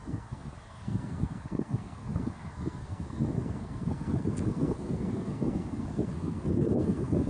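Wind buffeting a phone's microphone outdoors: an uneven, gusty low rumble that grows stronger near the end.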